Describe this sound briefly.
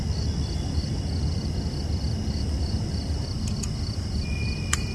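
An insect chirping steadily in a high, evenly pulsed trill.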